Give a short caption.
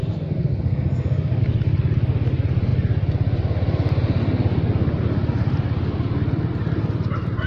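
Steady low rumble of road traffic.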